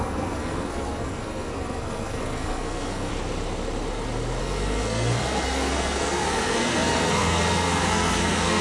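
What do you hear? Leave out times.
Subaru Legacy Touring Wagon 2.5i's flat-four engine heard at the tailpipe.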